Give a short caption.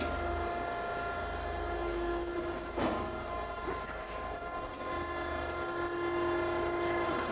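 Okamoto ACC-1224-DX hydraulic surface grinder running its automatic surface-grinding cycle, the table traversing back and forth with the cross-feed stepping and the wheel downfeeding.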